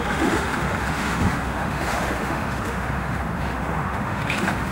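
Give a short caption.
Rhine river water rushing and lapping as a steady wash of noise.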